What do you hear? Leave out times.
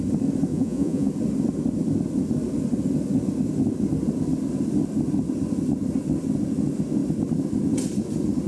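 Rivet-heating forge burning with a steady low rushing noise as it brings rivets up to heat for riveting.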